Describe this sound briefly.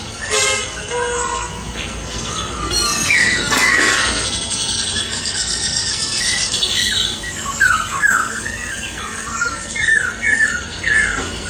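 Caged laughingthrush (khướu) singing: a run of short, clear whistled notes that slide down in pitch.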